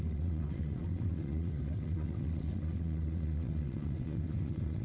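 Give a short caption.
Inside an airliner cabin: the steady low rumble of the jet engines and wheels as the aircraft taxis toward take-off, with a faint steady whine above it.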